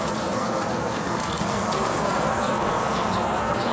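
Steady hiss of water spraying from a garden hose onto a grass lawn.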